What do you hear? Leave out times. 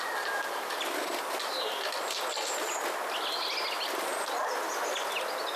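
Small songbirds chirping and calling in scattered short notes over a steady background of outdoor noise.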